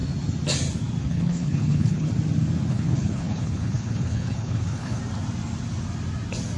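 Steady low rumble with three short dry crackles, near the start, about half a second in, and near the end, from macaques tearing fibrous palm fruit husk.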